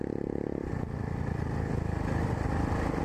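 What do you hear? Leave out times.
Yamaha XT 660Z Ténéré's single-cylinder four-stroke engine running as the motorcycle is ridden.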